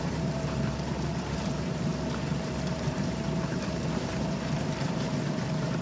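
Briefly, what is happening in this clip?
Suzuki DF2.5 2.5 hp single-cylinder four-stroke outboard motor running steadily, its propeller churning water in a test barrel.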